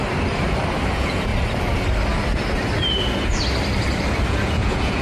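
Steady outdoor background noise, heaviest in the low rumble, with a brief faint bird call a little past halfway through.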